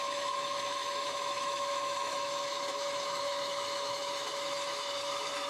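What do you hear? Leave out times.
Vertical bandsaw running, its blade cutting through a sheet of steel. The sound is steady and loud, with a constant pitched whine over the cutting noise.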